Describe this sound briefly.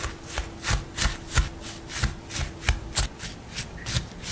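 Wooden spatula stirring buttery biscuit crumbs in a glass bowl.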